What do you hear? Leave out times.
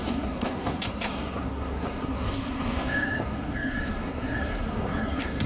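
Steady low hum of an idling vehicle engine.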